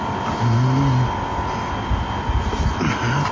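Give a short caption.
Box and packaging being handled: scattered knocks, taps and rustles.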